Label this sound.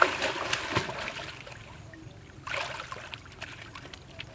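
water splashing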